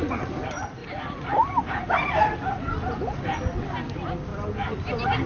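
A dog barking and yipping a few times in short calls, over people's chatter.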